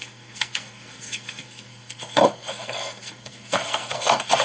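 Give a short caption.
Objects being handled: scattered light clicks.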